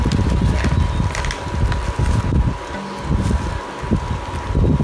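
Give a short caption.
Handling noise: the phone rubbing and bumping in the hand as a seasoning packet is picked up and rustled, with a few sharp clicks and a faint steady high tone throughout.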